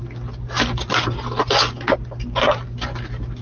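Paper sticker sheets being rummaged through: several short, faint rustles and scrapes, most of them in the second half.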